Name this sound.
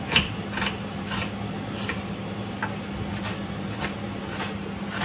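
knife chopping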